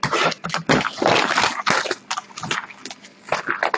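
Cardboard card boxes being handled and set down on a glass tabletop: a run of irregular knocks, taps and scrapes.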